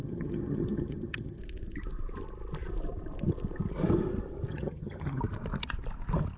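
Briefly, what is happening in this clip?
Underwater sound of a diver swimming with a first-person camera: a steady low rumble of moving water with scattered clicks, knocks and gurgles.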